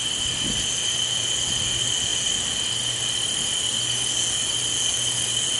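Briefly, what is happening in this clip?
Night chorus of crickets and other insects, chirping steadily in a high-pitched drone.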